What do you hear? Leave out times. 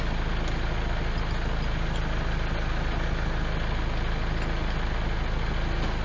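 Kubota compact tractor's diesel engine running at a steady speed, with no revving, as the tractor backs into position.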